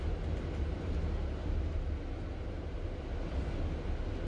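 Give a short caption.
Double-decker bus driving along a street, heard from inside at the front of the upper deck: a steady, deep rumble of engine and road noise.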